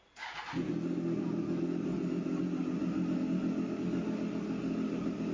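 A motorcycle engine starts about half a second in and settles at once into a steady, loud idle.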